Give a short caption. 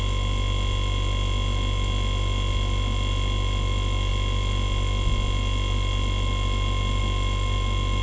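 Hermetic refrigerator compressor running as an airbrush compressor: a steady, quiet low hum as it pumps air into the tank.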